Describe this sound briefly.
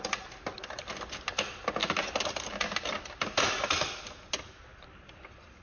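Plastic clicks and rattles as the paper feed roller assembly is worked and snapped back into the Brother MFC-L6800DW's document feeder.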